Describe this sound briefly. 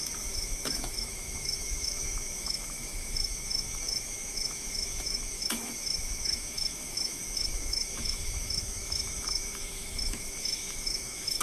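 Insects trilling steadily and high, with a few sharp clicks of a metal ladle against a perforated metal strainer as ingredients are pressed in a simmering pot.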